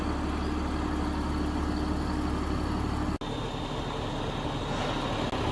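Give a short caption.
Truck engine running steadily to drive the hydraulics of an HMF Z loader crane as the boom is raised and extended.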